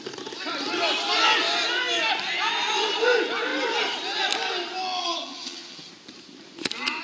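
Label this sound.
voices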